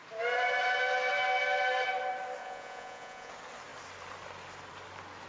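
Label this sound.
steam whistle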